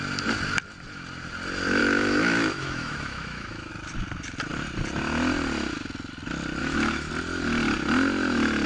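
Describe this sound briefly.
KTM enduro motorcycle's engine being ridden hard, its pitch rising and falling over and over with the throttle, with scattered knocks and clatter from the bike going over rough ground.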